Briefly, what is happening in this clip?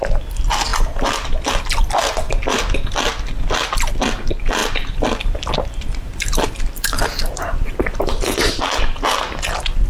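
Close-miked eating sounds.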